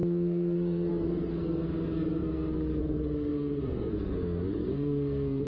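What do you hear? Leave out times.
Kawasaki ZX-25R's inline-four 250 cc engine running through an aftermarket DX Generation Prorace exhaust with the dB killer out, holding steady revs while cruising.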